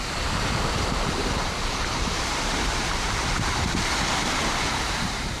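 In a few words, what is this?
ocean waves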